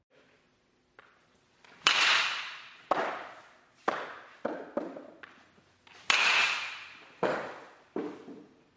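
A run of about eight sharp baseball practice impacts a second or so apart, each ringing on and dying away as if echoing in a large indoor space.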